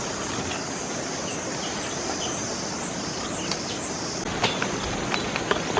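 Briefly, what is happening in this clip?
Steady high-pitched chorus of insects, with scattered small clicks and rustles of leaves and twigs as branches are handled and fruit is picked.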